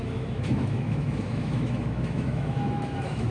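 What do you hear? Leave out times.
City bus heard from inside while driving: a steady engine and road rumble.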